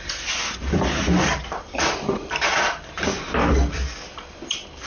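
Eating noises from a plate: scattered knocks and clicks of fingers and fish bones against the plate as a fried snoek head is picked apart by hand. There are a few dull thumps on the table, the loudest about three and a half seconds in.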